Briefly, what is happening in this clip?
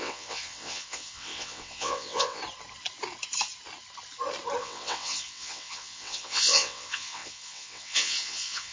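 Spoon or fork clinking and scraping against a plate while eating, in irregular small clicks throughout.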